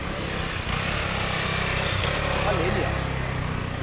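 Steady engine and road noise from a vehicle driving along, growing a little louder about half a second in.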